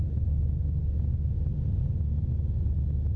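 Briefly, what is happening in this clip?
Cessna 172's piston engine and propeller droning steadily inside the cockpit.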